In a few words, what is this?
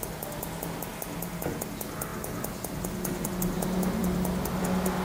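scissors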